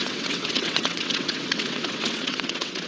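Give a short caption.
Rain falling, with many sharp drop hits over a steady hiss.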